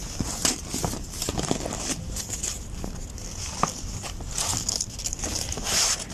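Coloured paper strips rustling and crinkling as they are folded over each other and pressed flat by hand, with scattered small clicks.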